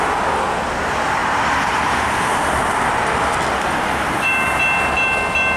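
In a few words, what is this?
crossing bell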